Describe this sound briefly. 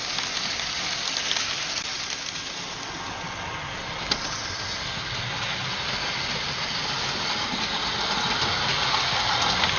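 Märklin H0 model trains running on tinplate M track, the metal wheels rolling along the rails.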